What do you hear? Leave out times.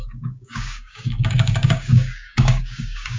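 Several separate keystrokes on a computer keyboard as key combinations are pressed to open and close text folds in an editor.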